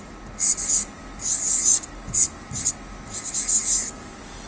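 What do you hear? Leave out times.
Pen writing on a board.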